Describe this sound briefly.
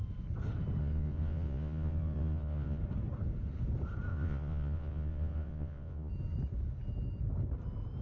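Paragliding variometer beeping, its pitch rising and falling as the climb rate changes: climb tones, the sign of the glider rising in lift. Steady wind rumbles on the microphone throughout.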